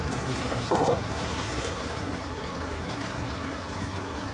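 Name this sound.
room tone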